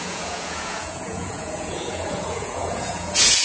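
Micro USB soldering machine (TM-1188) running with a steady hiss and hum. A little past three seconds in, a short loud burst of compressed-air hiss comes from its pneumatics exhausting.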